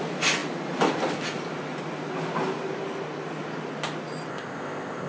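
Inside a JR Kyushu 303 series electric train standing at a station: the car's equipment keeps up a steady low hum. A few sharp knocks and clatters come about half a second in, around one to one and a half seconds in, and again about four seconds in.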